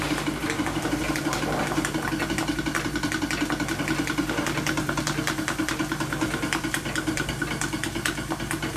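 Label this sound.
model steam engine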